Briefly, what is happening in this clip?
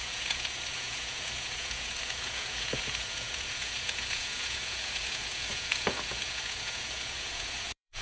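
Steak, onions and mushrooms frying on an electric griddle heated to about 350 degrees: a steady sizzling hiss with scattered small pops.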